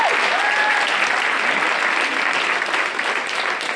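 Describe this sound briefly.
Audience applauding steadily as a person is welcomed onto a stage.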